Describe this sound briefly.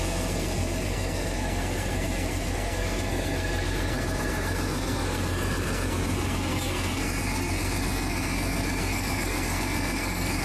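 Bus diesel engine idling steadily.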